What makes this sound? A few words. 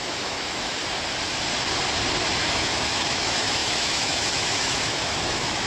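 ocean waves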